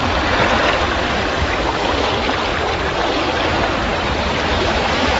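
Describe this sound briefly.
Steady wash of open water, small waves lapping with no distinct splashes.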